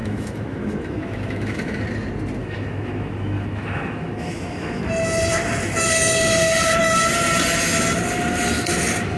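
Diesel freight locomotive running with a steady low rumble, then sounding one long air-horn blast that starts about halfway through and is held for about four seconds, with a rushing hiss over the horn's chord.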